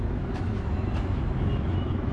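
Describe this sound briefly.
Steady city street traffic.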